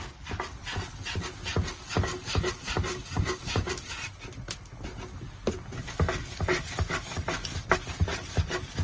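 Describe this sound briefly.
A run of light clicks and knocks.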